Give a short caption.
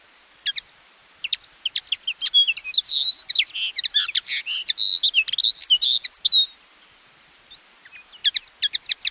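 Common linnet singing: about six phrases of fast twittering, each opening with quick repeated notes and running into varied warbling, with short pauses between them.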